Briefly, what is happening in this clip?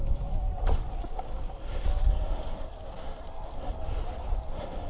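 Electric trail bike's motor whining steadily while riding.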